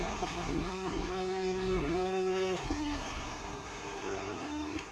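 Electric kitchen mixer grinder running with a steady motor whine. Its pitch drops slightly about a second in and lower again near three seconds, then it cuts off near the end.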